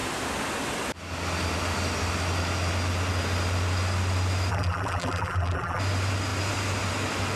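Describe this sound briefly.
Steady jet aircraft engine noise on a flight line, a steady rushing roar, changing abruptly in level at each of several cuts.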